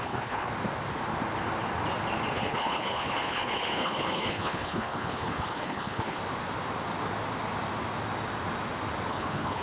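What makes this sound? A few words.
insects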